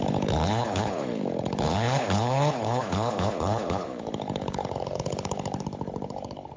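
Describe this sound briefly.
Stihl 661 two-stroke chainsaw with a 36-inch bar cutting the face notch into the base of a large pine, running steadily under load.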